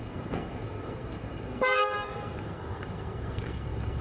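A single short car horn toot about two seconds in, loud and sudden, over a steady background of street and vehicle noise.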